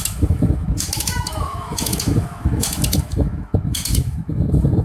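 Electric fan's rotary switch being turned by hand, clicking through its detents in a quick run of sharp clicks about once a second, with rumbling handling noise underneath. The switch has been freshly lubricated so that it turns smoothly.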